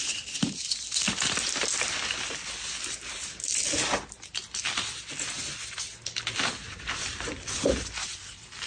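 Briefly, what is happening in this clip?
A dyed, pasted gym chalk block crushed between the fingers, crumbling and crackling dry into powder in irregular bursts.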